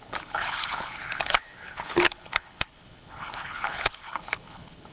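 Hamster sniffing and rustling right at the microphone: two spells of hissy sniffing noise with many sharp clicks and crackles between them.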